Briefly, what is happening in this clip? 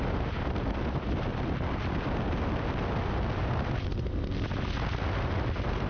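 Loud, steady wind buffeting on the microphone as a Royal Enfield Continental GT 650 is ridden at high speed, its 648 cc parallel-twin engine running beneath the wind noise.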